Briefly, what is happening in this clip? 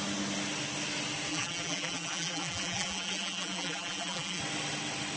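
F371 soft-forming automatic edge banding machine running.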